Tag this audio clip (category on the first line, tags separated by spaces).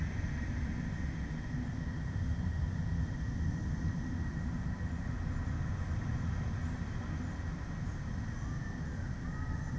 Soundscapes > Nature
raspberry-pi field-recording weather-data phenological-recording modified-soundscape alice-holt-forest sound-installation artistic-intervention data-to-sound soundscape nature Dendrophone natural-soundscape